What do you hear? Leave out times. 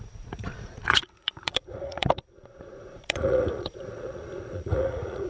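Seawater sloshing and gurgling around the camera as it moves at the surface and under it, with a series of sharp splashes and knocks.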